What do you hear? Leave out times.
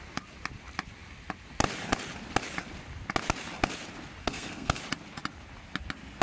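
Fireworks display.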